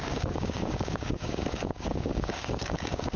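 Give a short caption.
A dog sled running over snow: steady wind buffeting the microphone over the sled's scraping and rattling, with frequent small knocks.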